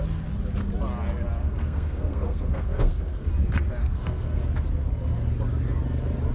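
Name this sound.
engine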